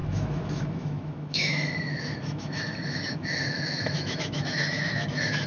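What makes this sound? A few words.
pencil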